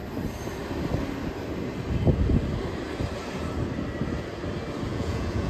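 Double-stack intermodal freight train rolling past: a steady low rumble of steel wheels on the rails and the cars' running gear, with one sharper knock about two seconds in.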